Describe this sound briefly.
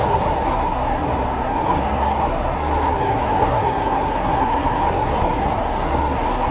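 Volvo B7TL double-decker bus heard from inside the saloon, its 7-litre six-cylinder engine and driveline running with a steady high whine, the 'hoover' sound.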